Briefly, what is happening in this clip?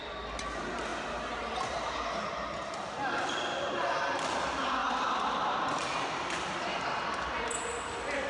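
Badminton rackets hitting a shuttlecock, with footfalls on the court.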